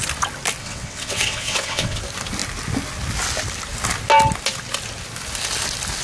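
Hands peeling boiled eggs in a basin of water: small clicks of shell breaking away and soft splashes of water. About four seconds in, a single sharp clink with a brief ring is the loudest sound.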